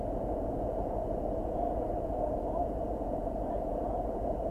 Tarbert, UK - Ferry drones
Vibrations recorded on a ferry to the Isle of Islay.
Recorded with a Sound Devices MixPre-6 mkII and a LOM Geofón.
Alba / Scotland, United Kingdom